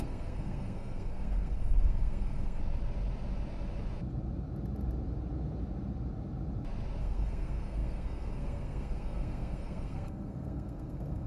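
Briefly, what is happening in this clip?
A Vauxhall car's engine running.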